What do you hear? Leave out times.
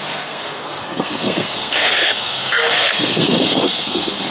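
Approaching freight train led by GE C40-9W (Dash 9) diesel locomotives, its noise growing steadily louder as it nears.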